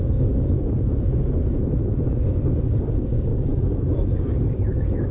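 Steady, loud wind buffeting the microphone of a moving bicycle rider, a deep rumble with no breaks.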